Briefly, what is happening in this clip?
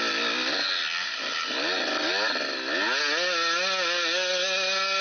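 Dirt bike engine heard from the bike itself while riding off-road, revving up and dropping back again and again as the throttle opens and closes through the gears.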